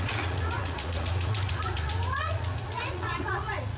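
Children's voices chattering and calling in the background, high and gliding, over a steady low hum.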